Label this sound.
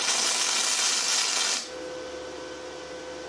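arc welder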